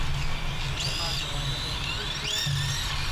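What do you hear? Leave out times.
Electric motors of 1/10-scale radio-controlled Formula 1 cars whining as the cars race past, the pitch rising and falling as they accelerate and brake through the corners.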